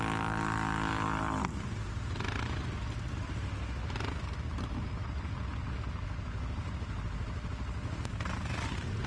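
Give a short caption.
ATV (quad bike) engines running and revving while pulling through deep mud.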